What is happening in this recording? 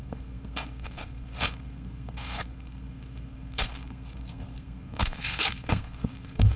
Flesh Slice and Slash
Various takes of flesh being slashed and sliced. Created by slashing at a watermelon with a butter knife.
We ended up using this in a horror slasher film when the killer slices a victim's neck.
splat, slicing, bloodsplat, horror, knife, foley, blood, squelch, flesh, slash, horror-effects, intestines, slice, slasher, horror-fx, death, gore